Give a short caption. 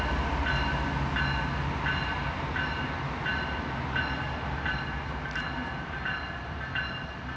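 Norfolk Southern diesel locomotives passing close and pulling away, a deep steady rumble that slowly fades.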